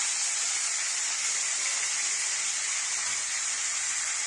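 Fish heads frying in hot oil in a steel wok: a steady sizzling hiss, which drops in level shortly before the end.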